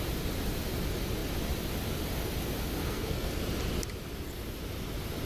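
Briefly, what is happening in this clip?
A steady rushing noise, heaviest in the low end.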